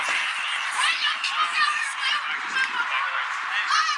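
Distant shouted voices calling out across an open field, short and broken, over a steady background hiss.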